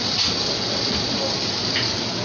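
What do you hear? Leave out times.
A spatula clattering and scraping against a nonstick frying pan as vegetables are stirred in hot oil.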